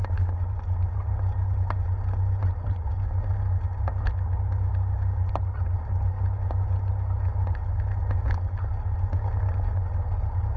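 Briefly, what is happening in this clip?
Loud, steady low rumble of wind and road vibration on a handlebar-mounted action camera as a bicycle rolls along, with a few sharp knocks as the wheels hit bumps in the bridge and boardwalk deck.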